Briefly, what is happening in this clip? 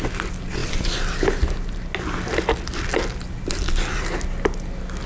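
A spatula stirring and scraping chopped dark chocolate in the small metal pot of an electric chocolate melter, with frequent clicks against the pot's sides over a faint steady hum.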